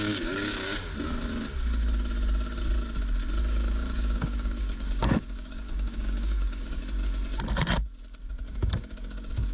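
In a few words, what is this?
motorcycle engine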